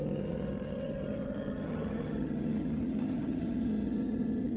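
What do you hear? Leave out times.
2020 Kawasaki Ninja 400's 399 cc parallel-twin engine heard from the rider's seat at track speed, its note rising and falling several times as the rider gets on and off the throttle through the corners, over a steady low rush.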